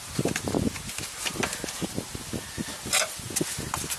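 Hands working the plastic air filter housing of a BMW E46 into place. Irregular knocks and clicks of plastic come as the lid and its clips are pressed and jiggled.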